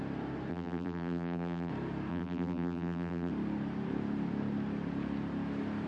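Small open tour boat's engine running steadily with an even low hum, heard from the bow inside a sea cave.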